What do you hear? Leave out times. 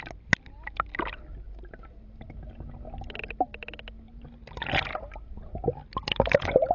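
Sound picked up by an underwater camera.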